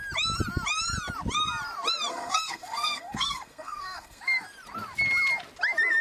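Husky puppies whining and crying: a steady string of short high squeals that rise and fall, about three a second, thinning out into a few longer, higher whines in the second half.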